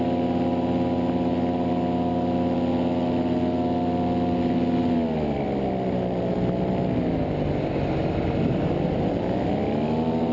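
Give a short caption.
Two-seat paramotor trike's engine and propeller running at a steady high throttle, heard from aboard in flight.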